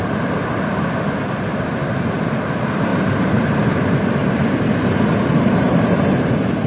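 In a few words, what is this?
ambient noise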